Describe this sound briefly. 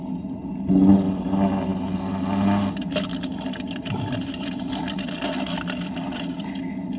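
Wasp wings buzzing inside a wooden birdhouse.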